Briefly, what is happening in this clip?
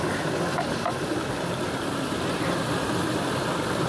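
Steady rush of a small waterfall cascading over rocks.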